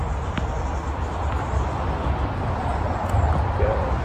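Outdoor court background of steady low rumble and hiss, with one light tap about half a second in as the just-served tennis ball bounces on the hard court. A short bird call comes near the end.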